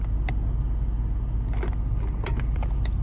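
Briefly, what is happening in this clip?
A handful of short, sharp clicks from the switches and knob of an SWR/wattmeter being set.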